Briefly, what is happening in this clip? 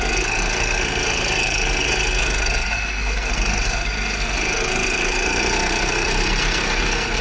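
Go-kart motor running at speed, heard from the driver's seat.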